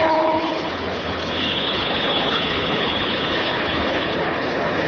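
Bangladesh Railway passenger train rolling along the track, a steady rumble of wheels and coaches. A brief pitched tone sounds in the first second. A thin high-pitched wheel squeal rises over the rumble from about one and a half seconds in to near the end as the train takes the curve.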